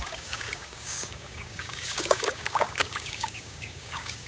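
Water splashing and dripping with a few light knocks as a gill net is handled and lifted out of flood water beside a small boat, over a low steady rumble.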